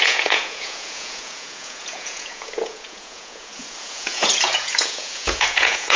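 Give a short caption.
A large plastic soda bottle handled and drunk from.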